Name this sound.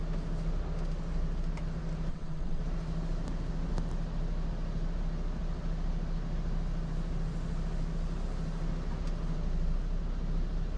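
truck engine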